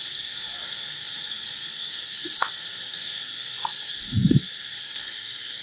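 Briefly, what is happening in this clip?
Steady insect chorus chirring faintly.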